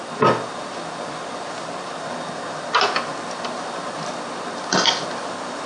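Three sharp clicks a couple of seconds apart over a quiet room: small nail-care items handled and set down on a wooden table.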